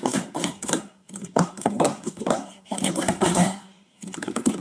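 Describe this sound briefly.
Plastic speed-stacking cups clacking rapidly against each other and on a StackMat mat as they are stacked up and down, in quick flurries of clatter with short pauses between them. A low steady hum runs underneath.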